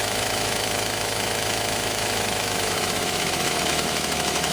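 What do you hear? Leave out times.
The Lazair ultralight's twin 9.5 hp Rotax two-stroke engines running at taxi power on the grass.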